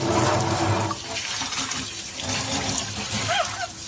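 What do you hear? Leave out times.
Water from a handheld shower sprayer running steadily as it rinses a wet capuchin monkey in a bathtub.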